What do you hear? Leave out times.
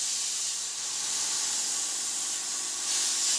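CNC plasma cutter's torch cutting steel sheet: a loud, steady hiss of the plasma arc and gas.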